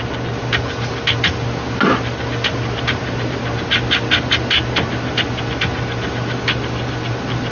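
Lens autofocus motor of a Canon EOS Rebel T4i hunting for focus in video mode, recorded through the camera's onboard mic as irregular clicks and ticks over a steady low hum, bunching into a quick run about three and a half seconds in, with one louder knock about one and a half seconds in. This is the autofocus noise that makes the onboard mic unusable with autofocus on.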